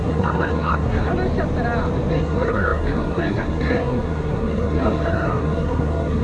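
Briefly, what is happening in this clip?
Steady drone of a heavy truck's diesel engine heard inside the cab, with a constant hum, under continuous indistinct talk.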